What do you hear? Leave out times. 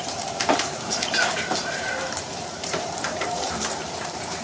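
A distant flock of waterfowl, swans among them, calling in a steady overlapping chorus across the marsh, with a few brief higher notes. Many light clicks and ticks sound throughout.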